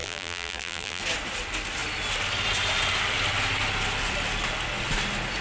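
Paper and plastic kites rustling and crinkling as they are handled and laid into a cardboard box, with a quick run of sharp crackles in the first second. An engine hum swells up through the middle and eases off again.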